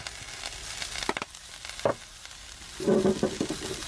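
Spam, onions and vegetables sizzling in an oiled frying pan, a steady hiss. A few sharp clicks about a second in, and a run of quick rattling knocks in the last second.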